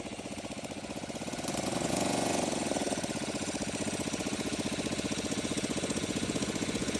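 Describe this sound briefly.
Model radial engine of a large-scale RC Boeing F4B biplane running, its propeller spinning.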